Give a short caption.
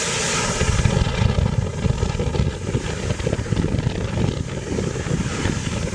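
Ferry at sea in strong wind.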